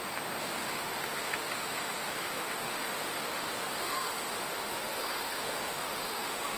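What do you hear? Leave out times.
Outdoor night ambience.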